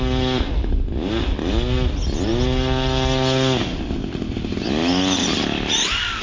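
Electric brushless motor and drivetrain of a Losi Promoto MX 1/4-scale RC dirt bike whining. The pitch sweeps up with each burst of throttle and then holds steady, several times over as the bike accelerates.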